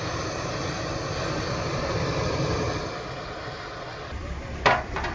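High-pressure LPG burner of a single-burner iron stove, just lit and burning with a steady rushing roar. A sharp metallic clank comes near the end.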